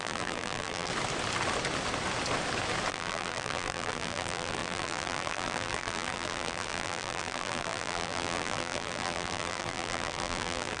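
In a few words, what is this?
rain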